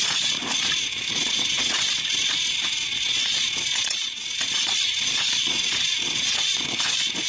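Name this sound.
toy train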